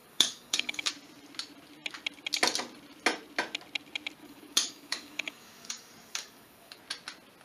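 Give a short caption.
Socket ratchet clicking in short quick runs as cylinder head bolts are run down and tightened, with a few louder single clicks in between.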